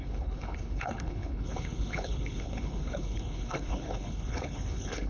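A toothless dog lapping milk and gumming soaked kibble from a clay bowl: irregular wet clicks and smacks of its tongue and jaws, two or three a second.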